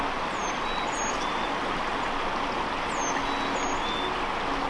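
Steady rushing outdoor noise with a few faint, high, short chirps in two pairs, one pair about half a second in and another about three seconds in.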